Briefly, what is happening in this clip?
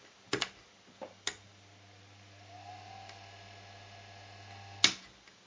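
Handling knocks on the bare fan motor and its base.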